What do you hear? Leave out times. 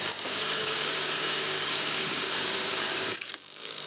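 E-liquid bottle turntable filling, plugging and capping machine running: a steady mechanical clatter and hum from its drives and heads.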